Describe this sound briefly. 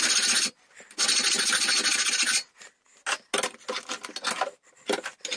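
Hand file working a metal shaft clamped in a bench vise: long runs of steady filing strokes with short pauses between them, as the bevelled octagonal shaft is filed down to round.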